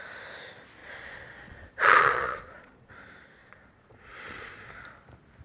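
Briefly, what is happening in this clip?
A person breathing audibly close to the microphone: several breaths.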